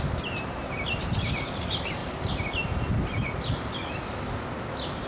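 Small songbirds chirping in quick, short falling notes, with a brief rattling chatter about a second in, over a low rumble of wind on the microphone.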